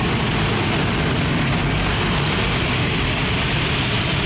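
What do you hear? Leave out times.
Busy road traffic: motor scooters, cars and trucks driving past, a steady mix of engines and tyre noise.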